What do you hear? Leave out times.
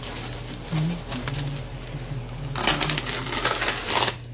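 Crinkling and rustling of plastic-wrapped foam packaging being handled and pulled open.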